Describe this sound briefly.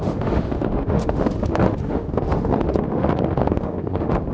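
Wind buffeting the microphone of a handheld Flip camcorder, a continuous rumbling noise that rises and falls in strength.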